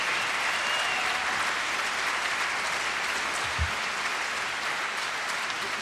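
Concert audience applauding steadily, with one short low thump about three and a half seconds in.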